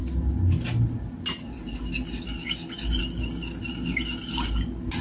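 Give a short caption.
Metal spoon stirring a little water in a cut-glass bowl, scraping and clinking against the glass, with a few sharper clinks.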